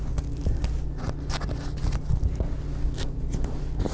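Rustling and scattered small clicks of handling as a dust mask is put on, over a steady low hum.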